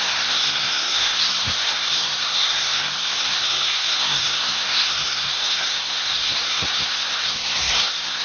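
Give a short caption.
Electric angle grinder with a sanding disc running steadily, its motor whining high as the abrasive scours the face of a wooden wheel.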